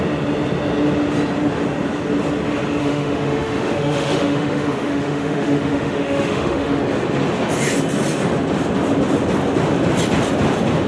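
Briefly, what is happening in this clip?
Autorack freight cars rolling past at close range: a steady rumble of steel wheels on the rails, with a held ringing tone over it. A few brief sharp high noises cut through.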